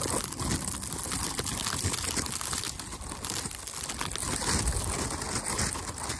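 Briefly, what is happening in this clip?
Footsteps crunching through fresh snow at a walking pace.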